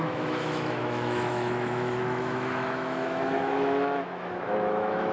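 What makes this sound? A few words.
race car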